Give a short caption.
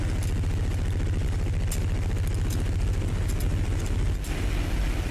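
Tugboat engine-room machinery running with a steady low drone.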